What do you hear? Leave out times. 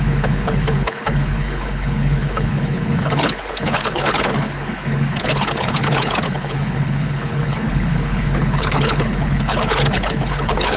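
Kubota KX121-3 mini excavator's four-cylinder diesel engine running steadily while working.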